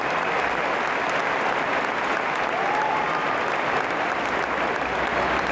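Large audience applauding steadily: dense, continuous clapping.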